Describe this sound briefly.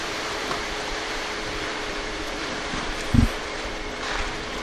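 Engines running steadily at a steady level, heard as an even hiss with a faint hum: the small engine of a Screed Demon power screed and a concrete truck.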